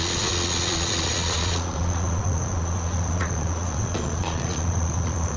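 Cordless drill whirring softly for about two seconds while backing out a helmet facemask screw, then stopping, followed by a couple of light clicks. A steady high whine sits underneath.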